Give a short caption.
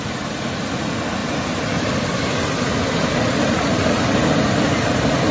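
Muddy floodwater rushing over a low weir.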